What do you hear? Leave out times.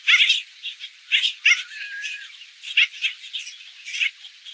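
Black skimmer chicks giving short, high begging calls in an irregular run.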